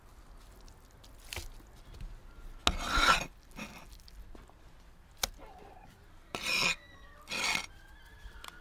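A cleaver blade scraping across a wooden chopping block as minced beef liver is gathered into a heap: several short rasping scrapes, the loudest about three seconds in, and a sharp knock of the blade on the wood midway.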